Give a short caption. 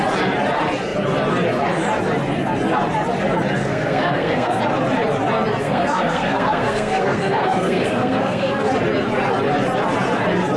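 Many people talking at once in a large room, the audience discussing in pairs: a steady hubbub of overlapping voices with no single speaker standing out.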